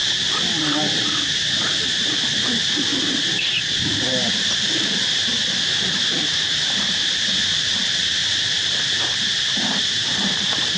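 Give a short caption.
Steady high-pitched insect chorus droning without a break.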